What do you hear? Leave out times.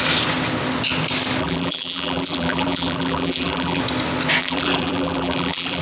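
Close-miked eating of crab legs: many short, sharp cracks and clicks of shell being broken and handled, with wet mouth sounds, scattered irregularly over a steady low hum.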